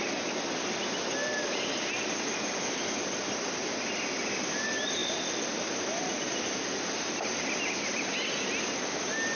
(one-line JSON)
{"title": "Mairiporã - State of São Paulo, Brazil - Brazil Atlantic Forest - Cantareira State Park - Lago das Carpas", "date": "2016-12-05 11:30:00", "description": "Recording during the morning of December 5th.\nEquipment used Sound Devices 702 & Sennheiser 8020 A/B.\nPhotograph by Ludgero Almeida.", "latitude": "-23.42", "longitude": "-46.64", "altitude": "1021", "timezone": "Europe/Berlin"}